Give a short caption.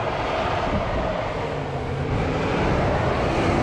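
Toyota Land Cruiser's 4.7-litre V8 engine pulling under load as the SUV ploughs up a deep-snow track, its tyres churning the snow. It grows steadily louder as it comes up close and passes.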